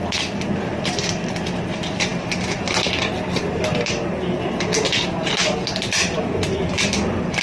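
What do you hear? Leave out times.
Shells of large shrimp crackling and snapping as they are peeled off by hand, in irregular sharp clicks.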